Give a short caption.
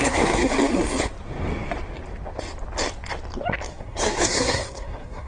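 A person slurping glass noodles (sweet-potato vermicelli in clam broth) in four long slurps.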